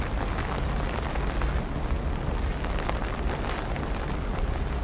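Storm wind buffeting the microphone as a steady low rumble, with faint scattered ticks over it.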